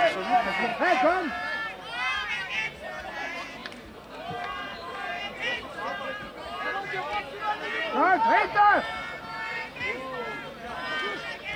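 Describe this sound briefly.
Voices of players, bench and spectators shouting during a minifootball match.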